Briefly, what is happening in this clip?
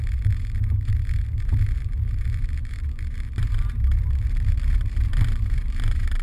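Vehicle towing a sled over a snowy road.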